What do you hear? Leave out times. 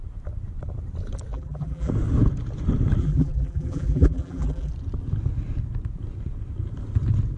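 Wind buffeting the microphone, with water sloshing and splashing close by in irregular surges.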